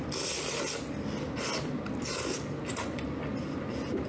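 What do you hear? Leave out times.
Close-miked eating sounds: scattered wet clicks and smacks from chewing and biting braised meat.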